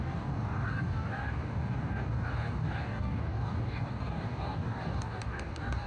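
Distant shouts and calls of football players across the pitch over a steady low rumble, with a few sharp clicks near the end.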